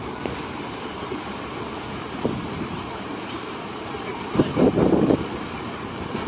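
Steady outdoor background noise from a crowd around a pool, with a brief louder sound about four and a half seconds in.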